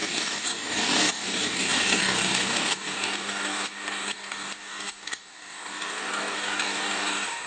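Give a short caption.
JET JMD-1 mini milling machine's end mill cutting a cast iron blank.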